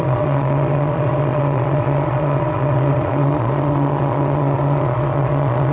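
Outboard engine of a Superrib Open 27 rigid inflatable boat running hard at speed, a steady engine note over the rush of hull and water noise.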